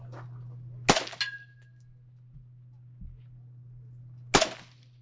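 Two suppressed .308 rifle shots about three and a half seconds apart, fired through a prototype .30 cal suppressor, each a sharp crack with a short tail; a thin ringing tone hangs briefly after the first.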